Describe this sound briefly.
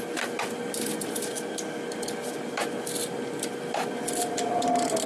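Cordless power driver spinning bolts out of an engine short block in short bursts.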